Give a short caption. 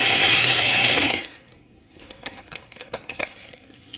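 Electric food processor running steadily, its blade chopping garlic cloves.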